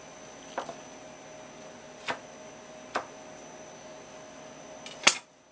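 Four light knocks and taps of hands and fish on a wooden cutting board, the loudest about five seconds in, over a faint steady hum that cuts off just after it.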